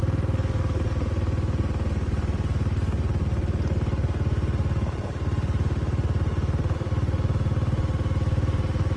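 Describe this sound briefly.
Two-wheel hand tractor (Cambodian 'iron cow') with a single-cylinder diesel engine, running steadily under way.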